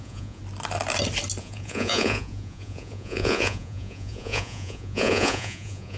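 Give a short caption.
A person chewing crunchy fried bread cubes (croutons) in a salad.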